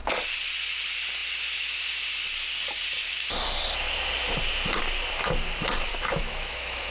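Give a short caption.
Instant Pot electric pressure cooker venting steam through its pressure-release valve.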